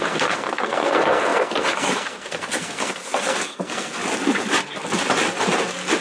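Busy clatter of knocks and plastic rustling as crates, styrofoam boxes and plastic bags are handled while packing fish, heaviest in the first two seconds.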